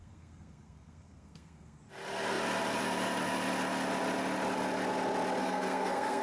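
Corded electric power saw cutting through a pine board: it comes in loud about one and a half seconds in, runs at a steady pitch, and cuts off abruptly near the end.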